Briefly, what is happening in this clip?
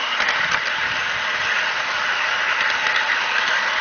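Garden-scale model train running along its track, heard from on board.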